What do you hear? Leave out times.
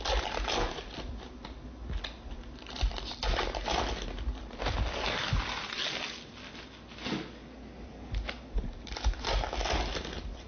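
Panini Prizm Draft football card pack wrappers crinkling and tearing as the packs are handled and opened.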